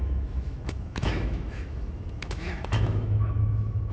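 Irregular heavy thumps and sharp knocks over a deep low rumble, with a low steady hum rising briefly about three seconds in.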